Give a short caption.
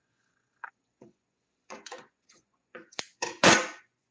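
Handling noise from crocheted yarn work being moved about.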